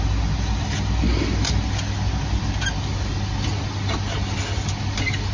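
A few light clicks and knocks from hands handling a server's PCIe riser cage, over a steady low hum.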